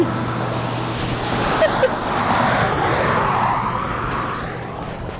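A car passing by: a steady low hum stops a little before one and a half seconds in, then a wash of car noise swells and fades away.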